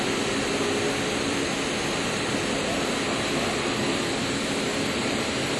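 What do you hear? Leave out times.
CNC lathe running while a Walter G1111 grooving insert cuts a 42CrMo4 steel workpiece: a steady machining rush over a low hum.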